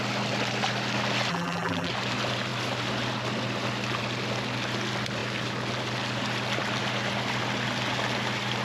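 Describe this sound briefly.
Steady rush of water from a warm-water discharge outflow pouring into the river, with a steady low hum underneath.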